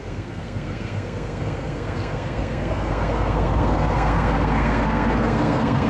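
A small van passes on the road: its engine and tyre noise swells, peaks about halfway through, then fades.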